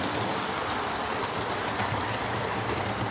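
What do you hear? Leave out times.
Hornby Class 43 HST model train running well on the layout's track.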